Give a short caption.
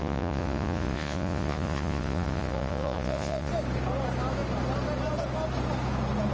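Truck-mounted crane's engine running steadily as it hoists a wrecked car, with people talking in the background.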